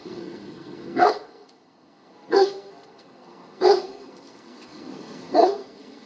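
German shepherd barking: four single barks spaced about a second and a half apart.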